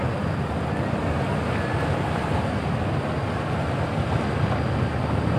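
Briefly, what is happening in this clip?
Steady low rumble of the passenger ship KM Kelud's engines and propeller wash as it manoeuvres away from the pier, mixed with wind on the microphone.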